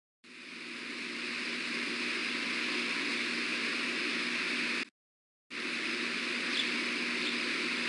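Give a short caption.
Steady hum and hiss of road traffic picked up by an osprey nest cam's microphone.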